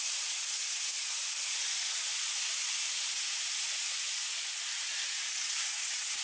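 Raw pork pieces sizzling in hot oil in a nonstick frying pan as more pieces are laid in: a steady, even hiss.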